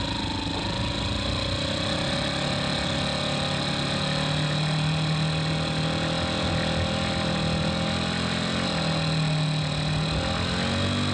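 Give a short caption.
Honda Ruckus scooter's 49cc four-stroke single running, freshly back to life after a clogged carburetor was cleaned and rejetted.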